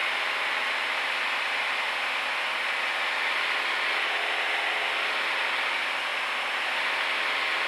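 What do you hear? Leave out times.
Steady drone of a Cessna 172N's four-cylinder Lycoming O-320 engine and propeller in flight, heard through a direct connection to the aircraft's intercom.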